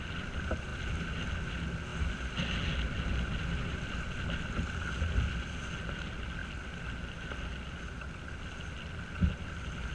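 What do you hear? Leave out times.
Wind buffeting the camera microphone and water rushing past the hull of a small sailing yacht under sail, over a steady high hum.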